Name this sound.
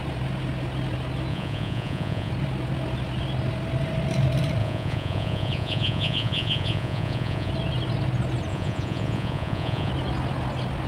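bird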